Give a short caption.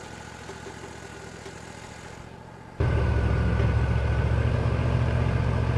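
Wood-Mizer LT40 band sawmill running, its engine steady and the band blade cutting through a pecan log with a hiss.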